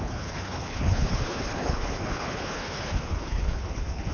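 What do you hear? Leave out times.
Small ocean waves breaking and washing up a sand beach.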